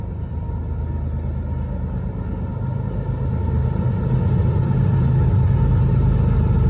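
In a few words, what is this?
freight train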